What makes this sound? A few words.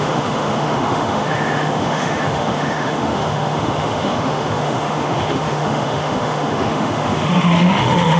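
deer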